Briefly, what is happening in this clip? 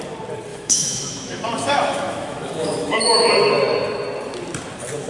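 Basketball bouncing on a hardwood gym floor among echoing players' voices and short sneaker squeaks.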